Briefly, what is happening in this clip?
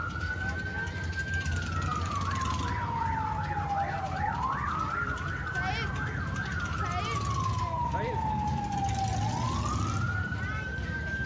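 A siren wailing in a slow, regular cycle. Its pitch climbs quickly.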